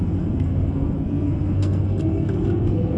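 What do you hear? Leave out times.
Airbus A350-900's Rolls-Royce Trent XWB engines heard from inside the cabin while taxiing for takeoff: a steady low rumble that grows louder.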